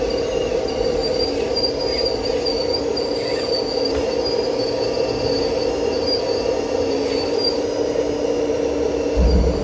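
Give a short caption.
Electric drive motors and gearing of a radio-controlled Liebherr 954 model excavator whining steadily while it works.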